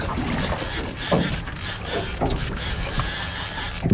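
Steady low rumble of wind and water noise aboard a small open boat, with a few brief faint vocal sounds.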